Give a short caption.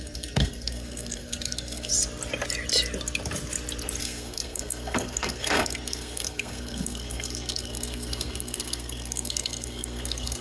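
Aquarium water trickling and dripping into the tank over a steady low hum.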